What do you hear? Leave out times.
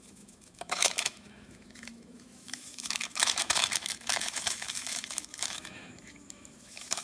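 Small plastic-and-foil instant-coffee sachets crinkling and tearing as they are ripped open, squeezed and shaken empty, one after another.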